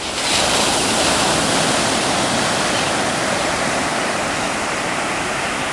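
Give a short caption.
Ocean surf breaking and washing up a sandy beach.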